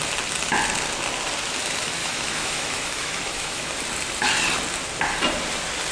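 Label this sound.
frying pan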